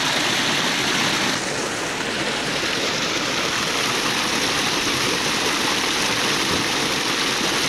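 Stream water running steadily over rocks, with a small cascade pouring into a pool; the sound drops a little and changes tone about one and a half seconds in.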